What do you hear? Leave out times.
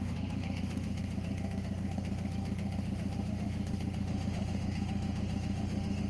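Ford 8N tractor's four-cylinder engine idling steadily, with the PTO engaged and driving the Sherman backhoe's hydraulic pump.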